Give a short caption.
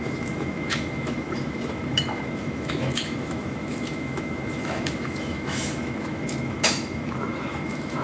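Close-up eating sounds: wet chewing and mouth sounds with scattered light clicks and taps as fingers pick rice and fried pork from a plate, over a faint steady hum.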